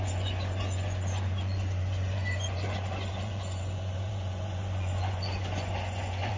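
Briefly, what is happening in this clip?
Shantui bulldozer's diesel engine running steadily under load.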